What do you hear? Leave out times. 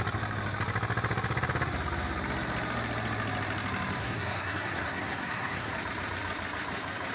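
Swaraj 724 XM tractor's two-cylinder diesel engine idling in neutral with a steady, even firing beat, freshly started after an oil and filter change and running well.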